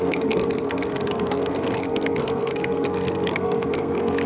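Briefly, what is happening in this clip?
Motorcycle engine running steadily at road speed, its pitch slowly climbing.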